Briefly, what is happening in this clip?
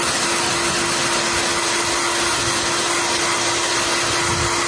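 Electric heat gun running steadily, its fan blowing with a constant hum.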